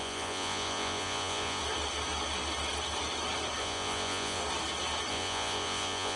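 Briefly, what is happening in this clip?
Metal lathe running with a steady mechanical hum and a strong low drone, unchanging throughout.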